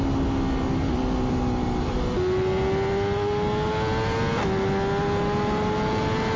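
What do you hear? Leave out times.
Straight-piped BMW S1000RR inline-four engine running hard at highway speed, under a heavy rush of wind noise. Its pitch holds steady.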